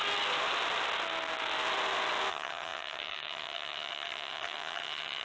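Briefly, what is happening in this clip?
Formula One car's V8 engine running at speed, heard from under the car's nose over heavy wind and road noise.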